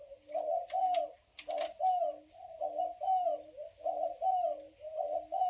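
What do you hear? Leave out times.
Spotted dove, a young decoy bird, calling in challenge.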